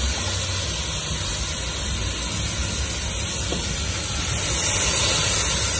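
Liquid boiling and hissing in a pot of toasted rice vermicelli, a steady hiss that swells slightly about four and a half seconds in.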